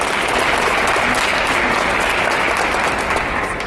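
Audience applauding, a dense steady clapping that tapers off toward the end.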